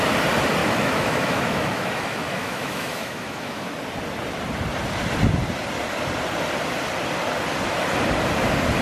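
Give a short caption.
Ocean surf breaking and washing in a continuous rush that swells and ebbs, with gusts of wind buffeting the microphone.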